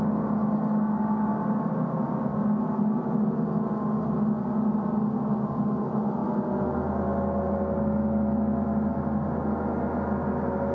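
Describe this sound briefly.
Portable gong played continuously, giving a sustained wash of many overlapping ringing tones over a deep steady hum, even in loudness with no single strike standing out.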